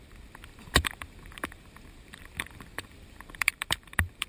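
Scattered sharp taps and knocks, strongest about a second in and just after four seconds in, over a low wash of moving water.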